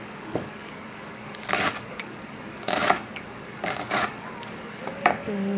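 Kitchen knife cutting through a red onion against a plastic cutting board: a handful of sharp cuts roughly a second apart.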